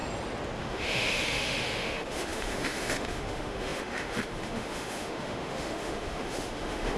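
Breath blown hard into the valve of a Thermarest NeoAir inflatable sleeping pad, one long exhalation about a second in, as the pad is topped up by mouth. Then scattered rustles and clicks as the inflated pad is handled and moved.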